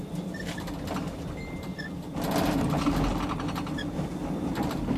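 Tram running, heard from on board: a steady low motor hum over wheel-and-rail rumble and rattle. The rumble grows louder for about a second partway through.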